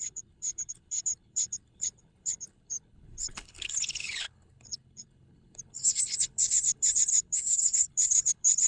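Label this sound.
nestling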